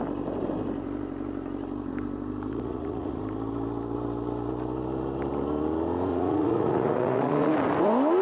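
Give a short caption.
Suzuki GSX-R600 inline-four sportbike engine pulling on the move.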